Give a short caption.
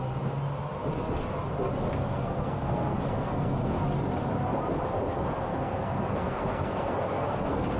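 Tram pulling away and gathering speed, heard from inside the car: the traction motor's whine rises in pitch over the rumble of wheels on the rails.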